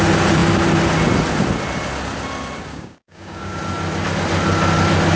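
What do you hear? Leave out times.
Diesel engines of heavy construction machinery running steadily, with a steady low hum.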